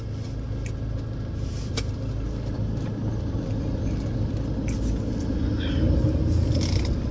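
Steady low rumble of a car driving slowly, engine and road noise, with a few faint clicks.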